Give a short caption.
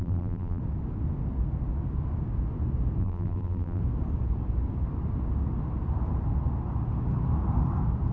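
Interior running noise of a JR West N700 series 5000 (N700A) Shinkansen car travelling at a steady speed: a loud, even, low rumble from the wheels and rails.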